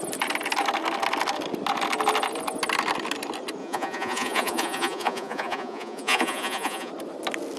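Socket ratchet clicking in quick runs as 10 mm bolts on a car window regulator are run in and tightened inside the door, with a few metallic knocks among the clicks.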